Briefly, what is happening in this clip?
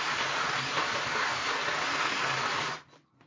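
Cordless drill with a spade bit boring through a wooden board.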